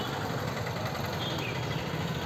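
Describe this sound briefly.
Steady low rumble of an idling engine amid street noise.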